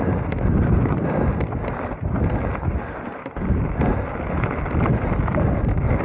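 Mountain bike rolling over a rough trail: tyre noise with irregular knocks and rattles over bumps, and wind buffeting the microphone. It eases off briefly a little past the middle.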